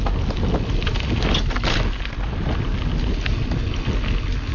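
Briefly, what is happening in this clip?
Heavy wind buffeting on the microphone, a steady low rumble, with many irregular clicks and knocks mixed in.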